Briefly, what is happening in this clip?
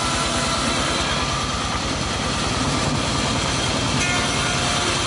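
Homemade bandsaw mill running steadily with its engine drone while the blade rips hard jowar (Siamese cassia) wood into thin battens. The high hiss of the cut comes and goes as each length is fed through.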